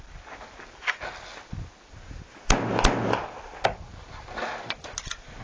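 Walther P38-based U.N.C.L.E. carbine firing live rounds: a few sharp shots in quick succession about halfway through, with smaller clicks and knocks around them.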